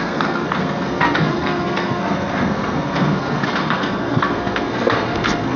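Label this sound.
dog claws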